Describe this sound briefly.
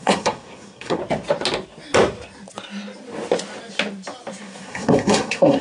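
Irregular clicks and knocks of plastic plumbing parts being handled and pushed into place while a shower waste valve and hose are fitted.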